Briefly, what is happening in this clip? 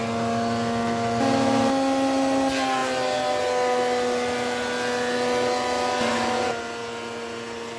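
Einhell BT-HM 254 jointer/thickness planer running.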